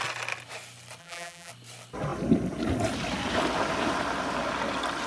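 Toilet flushing: about one and a half seconds in, water starts rushing steadily through the bowl. Before it, a few light ticks of candy dropping into the bowl.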